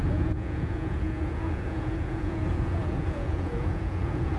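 Cabin noise inside a moving route minibus: a steady low rumble of engine and road, with a wavering whine running through it.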